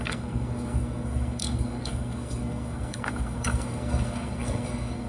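Scattered light metallic clicks of screws being handled and threaded by hand into a mill table's end bracket, over a steady low hum.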